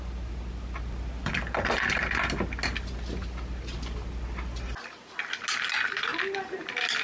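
Ice cubes clinking and rattling against a tall glass as a straw stirs an iced latte, in two spells of quick clinks with a short pause between them. A steady low hum sits under the first spell and stops about five seconds in.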